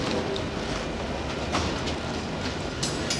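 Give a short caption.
Freight train of enclosed autorack cars rolling past close by: a steady rumble of steel wheels on rail, broken by irregular clicks and clanks.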